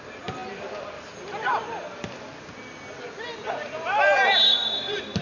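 Football players shouting to each other on an open pitch, with a loud drawn-out call about three and a half seconds in, and a few sharp thuds of the ball being kicked.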